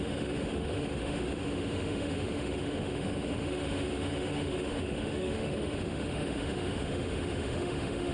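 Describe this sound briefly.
Paramotor engine and propeller running steadily in flight, heard close up from the pilot's seat as an even hum over a rush of noise.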